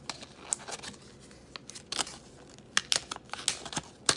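Thin clear plastic packaging crinkling and clicking in the fingers as a fountain-pen ink converter is worked out of its plastic sleeve, in irregular small crackles and ticks.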